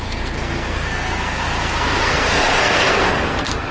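A car passing on the road, its tyre and engine noise swelling to loudest about three seconds in and then fading, over a steady low rumble.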